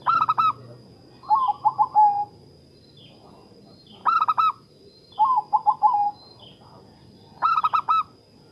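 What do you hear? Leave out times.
Zebra dove (perkutut) cooing.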